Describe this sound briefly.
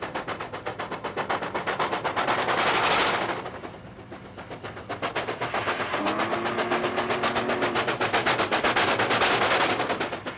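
Steam locomotive working hard up a grade: rapid, regular exhaust beats throughout.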